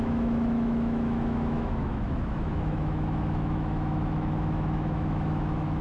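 Carbureted 1965 Ford Mustang Fastback engine and road noise at highway speed, heard from inside the cabin. The engine's steady hum drops to a lower pitch about two seconds in, then holds steady, fading near the end.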